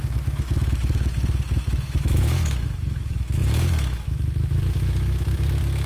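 Motorcycle engine running loud through its exhaust, revved briefly twice, about two and three and a half seconds in, then settling back to idle.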